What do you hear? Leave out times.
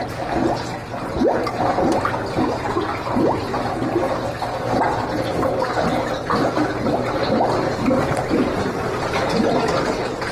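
Warm engine oil draining from the oil pan and splashing and gurgling into a drain funnel, with a few louder splashes along the way.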